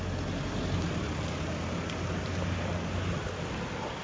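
Steady road traffic noise, a low even rumble with a light hiss.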